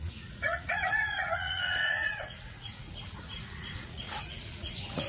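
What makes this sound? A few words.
rooster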